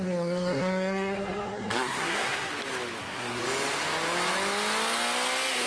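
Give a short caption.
Peugeot 106 1600 rally car's four-cylinder engine driven hard at high revs, the pitch rising and falling sharply again and again as the car climbs.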